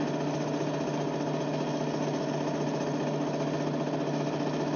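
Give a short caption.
Super 8 film projector running steadily: the constant, unchanging mechanical hum and whir of its film transport and fan, picked up by a camcorder's microphone in the room.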